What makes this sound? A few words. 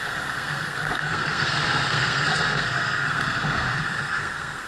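skis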